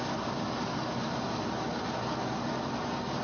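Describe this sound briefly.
Inside the cockpit of an ultralight aircraft in cruise: the engine and propeller drone steadily, with a constant hiss of airflow over the canopy.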